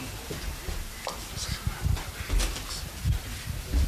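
Irregular soft thumps and light clicks of handling and movement noise as small gift boxes are handled and people shift about near a stage microphone. The loudest thump comes a little past three seconds in.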